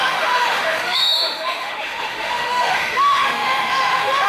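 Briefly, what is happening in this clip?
Volleyball players and spectators shouting and calling out in a reverberant gym, some calls drawn out, with a few sharp thuds of the ball being struck.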